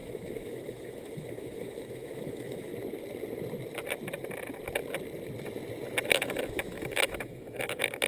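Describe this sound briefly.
Wind buffeting the microphone over a steady rushing background.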